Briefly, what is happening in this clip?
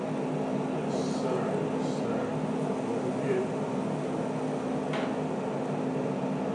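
Steady hum of a Traeger Junior pellet grill's fan running while it cooks, with a few light clicks of metal tongs on the grate.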